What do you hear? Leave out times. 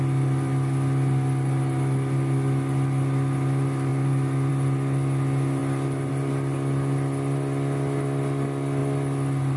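Outboard motor driving a small river boat, running steadily at an unchanging pitch.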